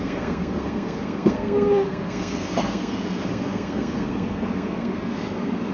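Steady rumble and hum inside a Trolza-5275.05 Optima trolleybus. About one and a half seconds in there is a single click, followed by a brief squeak.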